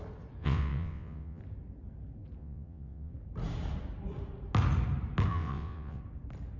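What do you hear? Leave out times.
A basketball bouncing on a hardwood gym court: about ten separate thuds at irregular intervals, each ringing on in the echo of the large hall.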